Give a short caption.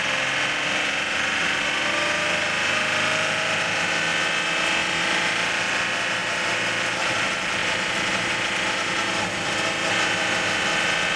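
Onboard sound of the Audi R18 e-tron quattro's V6 diesel engine running at racing speed on a wet track, its note changing only slowly under a steady rush of wind and tyre noise.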